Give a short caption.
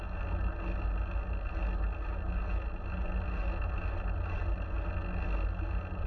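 Steady wind and road rumble on the microphone of a GoPro Hero4 riding on a moving fixed-gear bicycle, heaviest in the low end.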